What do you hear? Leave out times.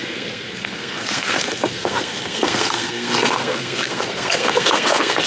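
A cardboard box and its packaging being opened and unpacked by hand: scratching and rustling with a scatter of light clicks and taps.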